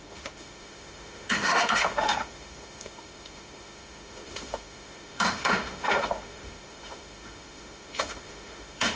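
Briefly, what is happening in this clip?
Metal spoon scraping and clinking against a skillet and a ceramic casserole dish as spoonfuls of beef and cabbage mixture are scooped and dropped in, in three short bouts of clatter with quiet between.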